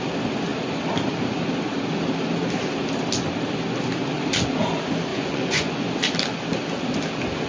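Scissors snipping and the foil pouch of a lithium-ion pouch cell crinkling as it is cut and peeled open, a handful of sharp crackles, over a steady background hum.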